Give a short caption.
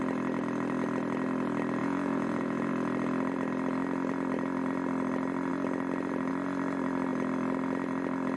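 Irvine 40 MkII two-stroke glow engine spinning a 10x6 propeller on a test stand. It idles steadily at about 2,600 rpm with a deep burble.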